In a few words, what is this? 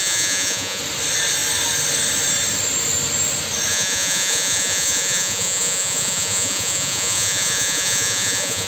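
power tool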